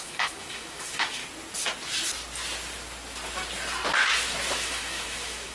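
A few soft footsteps on a hard floor, then a louder rustle of bedding and mattress about three and a half seconds in as a person climbs onto a bed.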